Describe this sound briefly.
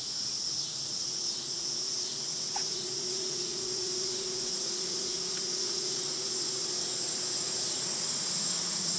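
Steady chorus of insects in summer trees: a continuous high-pitched buzzing that grows louder over the last part.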